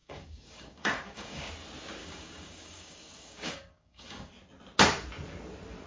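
A window being opened: a few knocks and rattles of the latch and frame, then a sharp knock about five seconds in as the sliding window comes open, after which a steady hum of street traffic comes in from outside.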